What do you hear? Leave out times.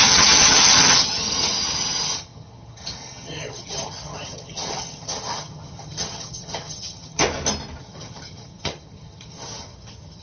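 Light metallic clinks and taps of tools and parts on a dirt bike's frame and engine.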